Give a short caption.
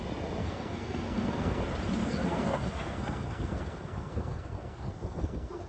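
A steam-hauled passenger train rumbles past close by, its wheels clattering over the rail joints.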